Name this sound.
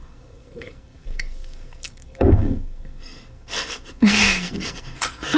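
knock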